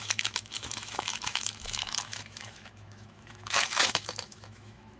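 Crinkling of a toy's plastic wrapper being handled and pulled open by hand, many quick crackles, with a louder rustle about four seconds in.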